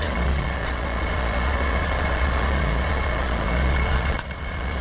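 Electric arc welding on steel angle: the steady crackling hiss of the arc over a low buzzing hum, dropping out briefly a little over four seconds in, then picking up again.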